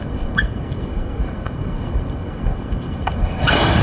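Dry-erase marker writing on a whiteboard: faint, scattered short squeaks as the strokes are made.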